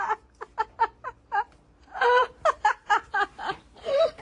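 A person giggling in quick, high-pitched bursts of laughter, with one longer drawn-out laugh about two seconds in.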